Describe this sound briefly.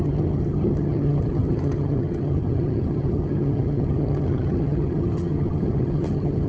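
Airbus A319 cabin noise in flight, heard inside the cabin at a window seat: a steady roar of the CFM56 turbofan engines and rushing air, over a strong low rumble, with a few faint ticks.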